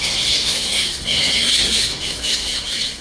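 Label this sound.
bird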